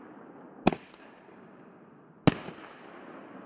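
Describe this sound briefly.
A multi-shot fireworks cake (a 25-shot battery) firing shell after shell, each one a sharp bang with a rumbling tail.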